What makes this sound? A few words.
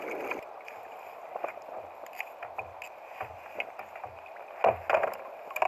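water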